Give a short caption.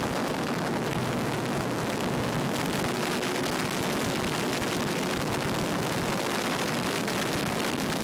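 Pitts S-2A R/C model airplane's motor and propeller under power, heard from a phone inside the model's cockpit: a really loud, steady rush of propeller wash and wind over the microphone with a faint motor hum, through takeoff and climb.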